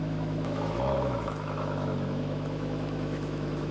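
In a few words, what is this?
car exhaust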